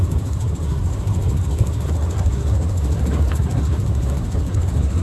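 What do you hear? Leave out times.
Helicopter cabin noise in flight.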